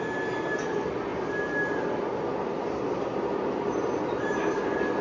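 Model train running along a layout's track over steady running noise, its wheels giving a thin, high-pitched squeal a few times.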